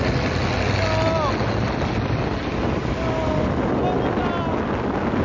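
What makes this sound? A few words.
car engine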